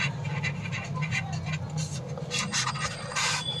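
Pen writing on paper: a quick run of faint, short scratchy strokes as a word is written, over a low steady hum.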